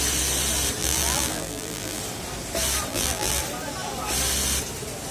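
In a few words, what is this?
sewing machine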